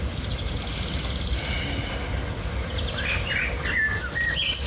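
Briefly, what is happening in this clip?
Small birds chirping faintly over a quiet outdoor hush.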